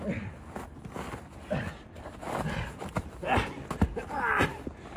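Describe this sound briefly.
Feet scuffling and shifting in snow as a man wrestles a brown bear, with short vocal sounds breaking in throughout.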